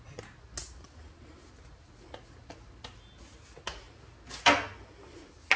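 Hands pressing and patting a ball of dough on a floured granite countertop, with scattered soft taps. Near the end come two louder short scraping knocks as a metal rolling pin is brought down onto the dough.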